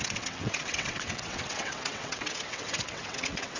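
Thunderstorm rain falling and spattering on hard surfaces: a steady hiss dotted with many sharp ticks of drops striking close by.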